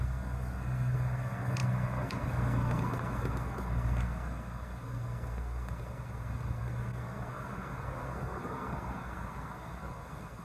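Low rumble of a passing vehicle, swelling and fading, with a few sharp clicks between about one and a half and four seconds in.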